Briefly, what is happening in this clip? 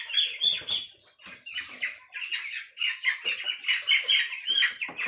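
A house full of broiler chickens peeping continuously, many shrill calls overlapping.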